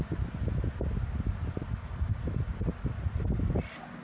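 Shinil SIF-F16 electric stand fan running, its airflow buffeting the microphone in irregular low rumbles. A short click near the end.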